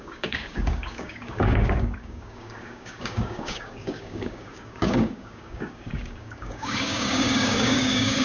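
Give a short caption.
Kitchen faucet running into a stainless steel sink, with scattered knocks.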